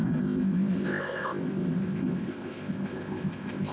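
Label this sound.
car engine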